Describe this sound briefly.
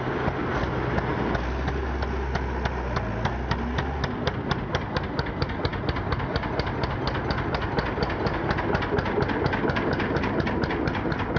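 Old tractor engines running, with a rapid, even exhaust beat through most of the clip. The sound changes abruptly several times as different tractors are heard.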